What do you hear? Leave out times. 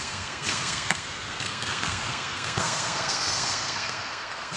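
A basketball bouncing and thudding on a hardwood gym court again and again at an irregular pace, with a few short, high sneaker squeaks.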